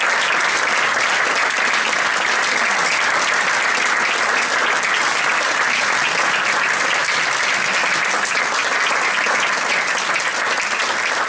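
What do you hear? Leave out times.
Concert audience applauding.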